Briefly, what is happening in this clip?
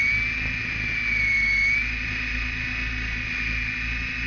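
RC helicopter's motor and rotors heard from a camera mounted on the craft: a steady high whine that dips and rises slightly a few times, over a low rumble.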